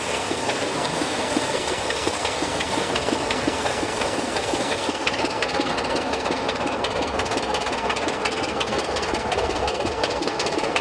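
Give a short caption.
Class 25 diesel locomotive running light on the approach, its engine growing steadily louder as it nears, with wheels clicking over the rail joints.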